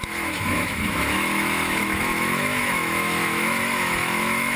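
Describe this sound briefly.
Desert off-road race truck's engine running hard at speed, heard from inside the cockpit, its pitch rising and falling with the throttle.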